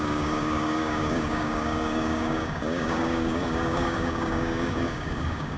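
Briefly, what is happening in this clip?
2019 KTM 150 XC-W two-stroke dirt bike engine running along a trail.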